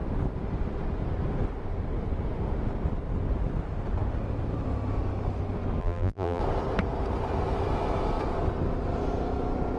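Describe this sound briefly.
Yamaha Ténéré adventure motorcycle riding at steady speed, its engine running under heavy wind noise on the helmet microphone.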